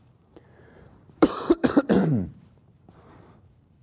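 A man clears his throat with a quick run of short, loud coughs about one and a half seconds in, with soft breaths before and after.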